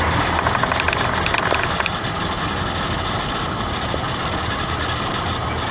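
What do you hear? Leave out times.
Maine Coon kitten scrabbling at play on a quilted fabric cat bed: a soft rustle.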